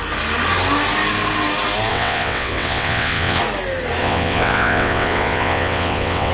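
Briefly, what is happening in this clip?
Petrol chainsaw running, its engine pitch repeatedly rising and falling as it is throttled up to cut through wooden crate boards and eased off between cuts.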